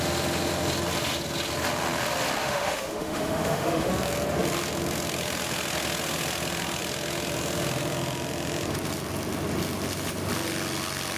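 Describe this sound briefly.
Excavator-mounted FAE SCM stump cutter grinding into a stump: a steady, loud machine noise of the spinning cutter head and the excavator's engine, mixed with the crunch of wood and soil being chewed up. The pitch dips and climbs back several times as the cutter bites in and recovers.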